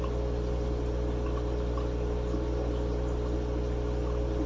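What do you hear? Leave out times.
Aquarium air pumps humming steadily, with a faint trickle of air bubbling through water.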